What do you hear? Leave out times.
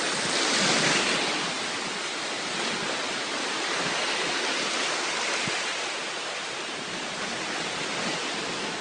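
Gulf surf washing in around concrete pier pilings.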